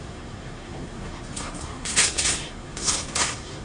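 A few short rustling, scraping handling noises, beginning about one and a half seconds in.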